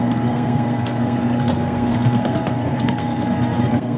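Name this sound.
chopsticks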